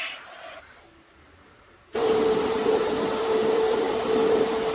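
Airbrush spraying briefly at the start, a hiss that fades out. About two seconds in, a small electric motor cuts in abruptly and runs steadily with a constant hum.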